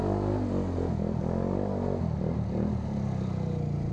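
Sprint Max scooter's GY6 single-cylinder four-stroke engine running at low road speed, its revs rising and falling as the throttle is worked.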